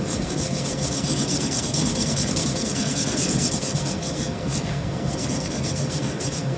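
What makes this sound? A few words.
marker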